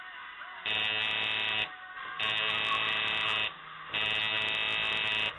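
Electric tattoo machine buzzing as the needle is worked into skin, in three runs of about a second each with short pauses between them.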